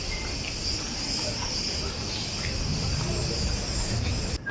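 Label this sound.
cicada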